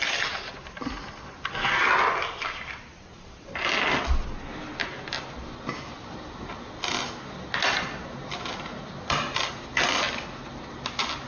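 Small beads and buttons being picked up, slid and set down by hand on a wooden tabletop: irregular light clicks and short scrapes as they are sorted into groups.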